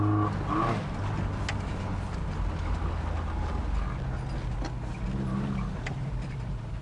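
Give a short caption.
Car engine heard from inside the cabin while driving on a rough dirt track.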